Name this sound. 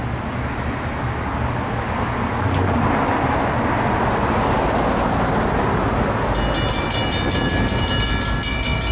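crossing bell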